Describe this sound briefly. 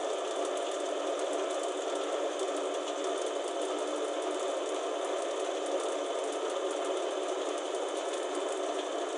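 Diesel transfer gear pump and flow meter running, a steady continuous mechanical whir as diesel is dispensed.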